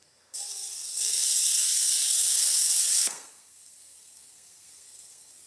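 Compressed air hissing from a scuba tank through a RAP4 fill station into a paintball HPA tank as the scuba tank's valve is opened. The hiss starts under half a second in, grows louder a moment later, and cuts off sharply about three seconds in.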